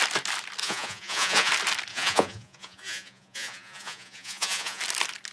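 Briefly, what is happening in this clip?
Thin plastic bag crinkling and rustling as it is opened and handled.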